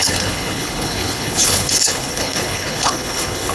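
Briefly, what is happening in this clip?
Mostly quiet, with faint scattered clicks and taps from bamboo poles being handled on a bamboo-pole bridge. A faint low hum rises in pitch and holds several times in the first two thirds, and a thin high whistle comes and goes.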